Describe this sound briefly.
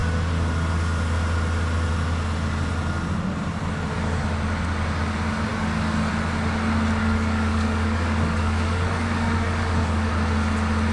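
Cat 320GC excavator's diesel engine running at a steady speed while it digs.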